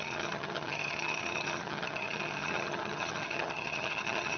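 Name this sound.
lathe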